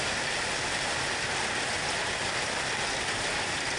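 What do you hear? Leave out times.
Hailstorm: hailstones and rain pelting down on grass and gravel, a dense, steady clatter.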